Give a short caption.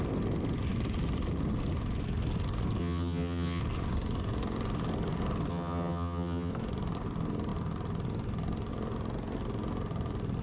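A small boat's motor running steadily.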